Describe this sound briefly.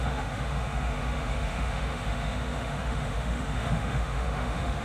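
Several hydraulic excavators' diesel engines running steadily, with scattered knocks and clanks throughout.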